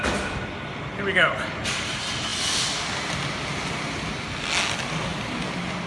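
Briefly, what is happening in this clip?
Seba FR1 inline skates on 80 mm wheels rolling over smooth concrete.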